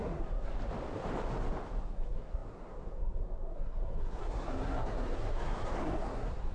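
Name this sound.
ocean waves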